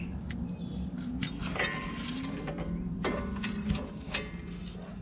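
Metal tools clinking and knocking as a ball joint separator is fitted around the upper control arm ball joint, a dozen or so sharp clicks scattered through, with a low steady hum underneath.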